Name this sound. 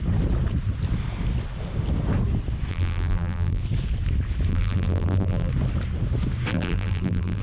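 wind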